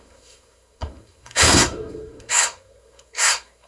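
Power drill run in four short bursts, the second, about one and a half seconds in, the loudest, as screws are worked out of a wire shelf's wall supports.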